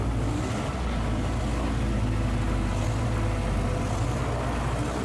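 An airboat's engine and propeller running loud and steady. The deepest part of the drone drops away about four and a half seconds in.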